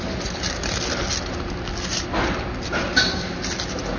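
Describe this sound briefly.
Aluminium foil crinkling in short, irregular crackles as it is folded by hand, over a faint steady low hum.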